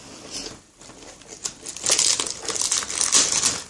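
Crisp iceberg lettuce leaves being handled and pulled apart: quiet at first, then a dense run of crinkling and tearing from about halfway in, loudest near the end.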